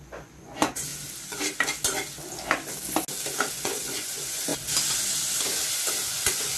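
Chopped garlic and onion sizzling in hot oil in a pan while a metal spatula stirs and scrapes them, with light clicks. The sizzle starts about half a second in and becomes steady and louder in the second half.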